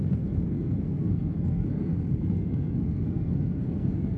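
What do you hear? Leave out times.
Boeing 737-800's CFM56-7B turbofan engines at takeoff thrust, heard inside the cabin over the wing: a loud, steady, deep rumble through the takeoff roll, liftoff and initial climb.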